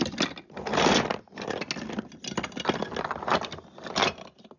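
Wooden toy train track pieces clattering and knocking together as a hand rummages through a heap of them, a dense run of clacks and scrapes that stops near the end.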